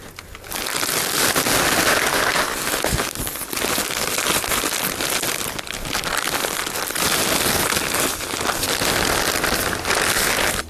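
Plastic bag of raised bed soil mix crinkling and rustling as the soil is tipped out and worked in the planter, with a few sharp crackles. It starts about half a second in and stops just before the end.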